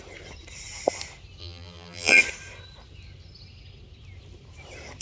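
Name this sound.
kettlebell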